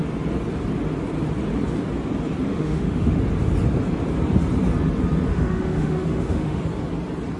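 Steady low rumble of metro station ambience, with a faint high tone briefly about five seconds in.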